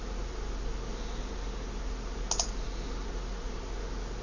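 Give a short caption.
Computer mouse clicks.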